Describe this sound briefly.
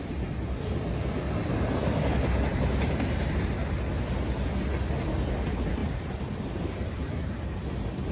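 A diesel-hauled train passing close by at speed.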